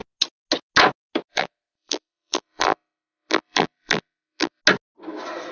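Small neodymium magnetic balls clicking together sharply as rows are snapped onto a magnet-ball structure, about fourteen irregular clicks. Near the end, about a second of soft scraping rustle as the assembled piece is moved on the table.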